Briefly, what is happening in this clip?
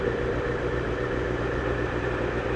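Motorcycle engine running steadily at low speed, with road and wind noise.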